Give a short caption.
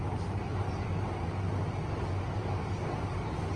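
Steady running noise inside a moving metro train car: an even rushing noise over a continuous low hum.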